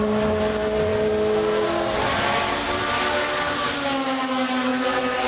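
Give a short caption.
Race car engines running at speed on a circuit: one car's engine holds a steady note.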